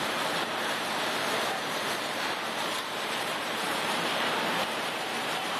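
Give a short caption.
Steady clatter and hum of a sardine-can production line, with cans riding a conveyor and the machinery running.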